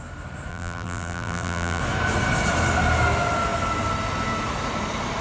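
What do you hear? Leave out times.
Freight train running through a station at speed: it grows louder as it approaches, and as the locomotive passes a high tone drops in pitch.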